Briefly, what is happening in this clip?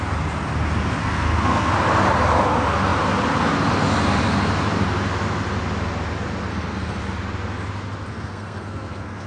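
Road traffic noise with a vehicle engine's low hum.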